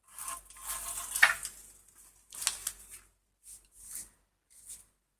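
Handling noise: rustling and scraping with light knocks, in several short bursts, the longest first, with a sharp click about one and a half seconds in.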